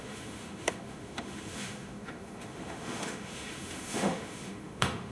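Light clicks and rustles of a backpack being handled as a soccer ball is taken out, then a single sharp thud about four and a half seconds in as the ball drops onto the hard floor. Low room tone throughout.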